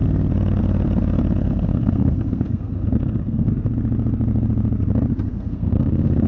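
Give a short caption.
Triumph Scrambler 1200 XC's 1200 cc parallel-twin engine running under way.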